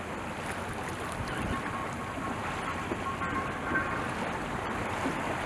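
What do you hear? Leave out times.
Wind buffeting the microphone over choppy open sea water, a steady noisy wash.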